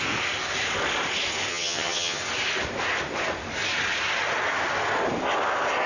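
Dog groomer's hose blow dryer blowing a steady, loud rush of air over a dog's coat, with a couple of brief dips about two and a half seconds in as the nozzle moves.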